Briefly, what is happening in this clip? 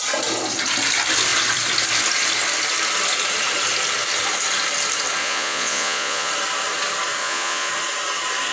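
Toilet flushing: a rush of water starts suddenly and keeps going steadily.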